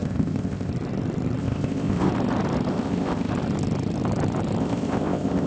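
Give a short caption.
Small motorcycle engines running steadily at cruising speed, heard from on board a moving scooter, their pitch wavering slightly with the throttle.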